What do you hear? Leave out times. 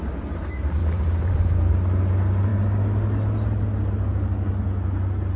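Diesel engine of heavy earthmoving machinery running under varying load, its low drone rising and falling several times, with scattered sharp knocks and clanks.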